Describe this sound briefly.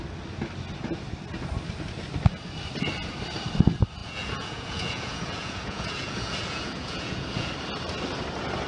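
1897 Baldwin steam locomotive No. 7 rolling slowly past, its wheels giving irregular knocks and clacks over the rail joints.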